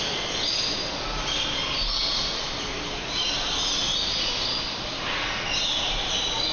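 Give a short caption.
Many birds calling and chirping inside a large indoor aviary: a dense, overlapping chorus of high-pitched calls over a steady background noise.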